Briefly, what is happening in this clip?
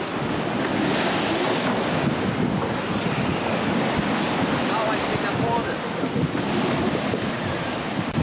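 Rush of breaking bow waves and spray along a sailing ship's hull in rough sea, with strong wind buffeting the microphone. The noise is loud and steady, without pause.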